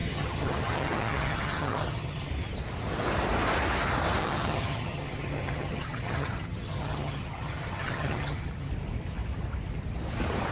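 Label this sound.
water and wind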